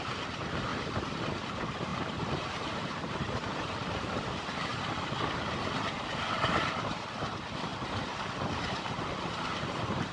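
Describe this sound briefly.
Indian Railways passenger coach running along the track, heard from an open coach window: a steady rumble and rattle of wheels on rails, with a few sharper knocks.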